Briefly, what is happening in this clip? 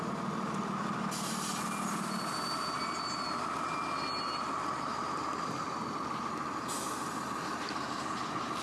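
Fire engine and ambulance diesel engines idling steadily.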